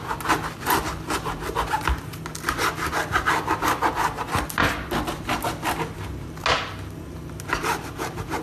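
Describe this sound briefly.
A knife sawing back and forth through crusty flatbread on a wooden cutting board.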